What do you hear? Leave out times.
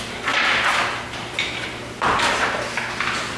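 A few separate knocks and rustles of objects being handled, each fading quickly.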